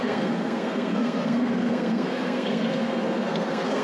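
Many honeybees humming around a frame lifted from an open hive: a steady drone that wavers slightly in pitch.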